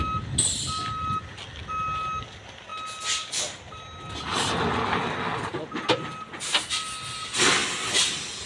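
Backup alarm on heavy equipment beeping about once a second over a low engine rumble, pausing briefly midway, with a few loud bursts of hiss.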